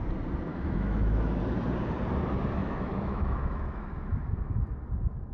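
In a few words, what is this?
aircraft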